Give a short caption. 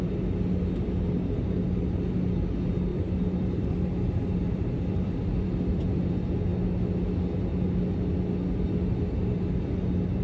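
Steady in-flight noise inside an Airbus A320 cabin: engines and rushing air, with a steady low hum running through it.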